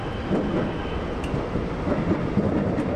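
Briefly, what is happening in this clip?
Rail vehicle running.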